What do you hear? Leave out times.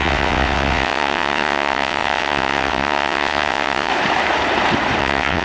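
Steady rush of water churning and foaming as it pours into a pond.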